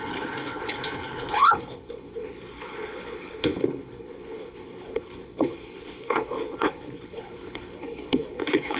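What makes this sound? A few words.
water tap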